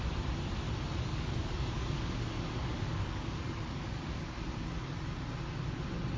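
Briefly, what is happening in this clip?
Automatic car wash heard from inside the car.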